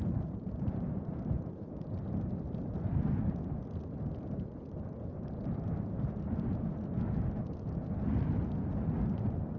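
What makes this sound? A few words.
rumble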